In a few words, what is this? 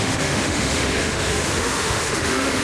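motorcycles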